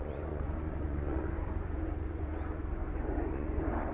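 A distant engine droning steadily over a low rumble, its faint hum rising out of the background through the middle and fading near the end.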